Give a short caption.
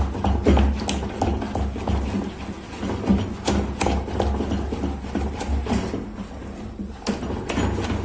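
Wooden spoon stirring a thick, sticky cornstarch paste in a stainless steel saucepan, giving a run of irregular knocks and scrapes against the pot. A steady low hum runs underneath.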